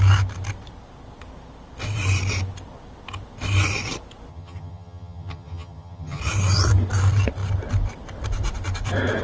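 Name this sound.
knife sharpening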